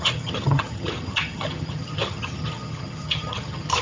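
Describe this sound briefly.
A person biting into and chewing raw cucumber and other food, close up: irregular crisp crunches and wet mouth clicks.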